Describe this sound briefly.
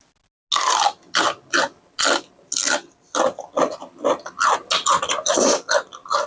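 A person chewing a mouthful of papaya salad and fresh vegetables.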